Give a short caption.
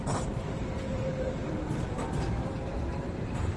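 City trams running on street track, with steady rolling noise and a faint hum.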